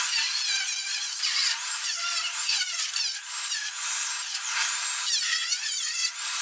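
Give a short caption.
Power tools cutting and grinding steel automotive sheet metal, such as a cut-off wheel or grinder working through rusted body panels and spot welds. The tool's pitch rises and falls over and over as it bites into the metal and lets off.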